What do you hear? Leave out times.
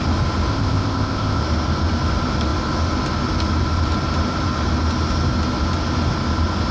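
Jet airliner's engines running, heard inside the passenger cabin as the plane rolls slowly on the ground: a steady low rumble with a steady high whine over it.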